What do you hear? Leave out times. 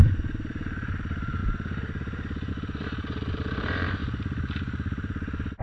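KTM 250 EXC-F single-cylinder four-stroke dirt bike engine running under way on rough ground, with a few short louder bursts.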